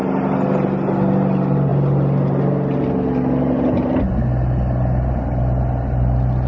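Semi truck's diesel engine running steadily as the truck drives over freshly spread gravel. About four seconds in, the engine note drops abruptly to a deeper, heavier tone.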